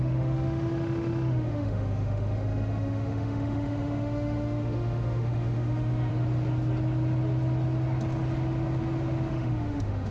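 Volvo B9TL double-decker bus under way, heard from the upper deck: its nine-litre six-cylinder diesel and drivetrain give a loud, steady whine of the vacuum-cleaner kind that enthusiasts call a 'hoover'. The whine rises slowly, dips in pitch about a second in, holds steady, then falls away near the end.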